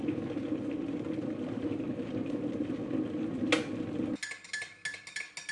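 Electric kettle rumbling as it comes to the boil; its switch clicks off sharply about three and a half seconds in and the rumble stops soon after. Then a metal teaspoon tinkles rapidly against a ceramic mug, as in stirring tea.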